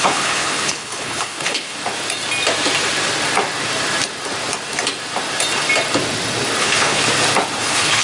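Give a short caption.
Automatic handle-shank assembly machine running: a steady buzzing hum from its vibratory bowl feeders under frequent, irregular clacks of pneumatic cylinders and metal parts being fed and pressed together.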